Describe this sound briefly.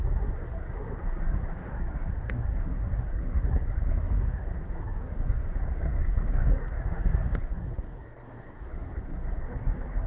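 Gusting wind in a snowstorm buffeting the microphone: a loud, low rumbling rush that swells and eases in gusts.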